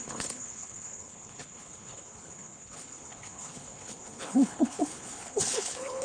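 Steady high-pitched buzz of insects, with a few rustles and snaps of brush underfoot in the first half second. About four and a half seconds in come a few short, loud voice sounds, and near the end a drawn-out call that rises slightly in pitch.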